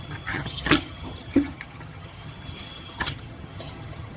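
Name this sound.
knife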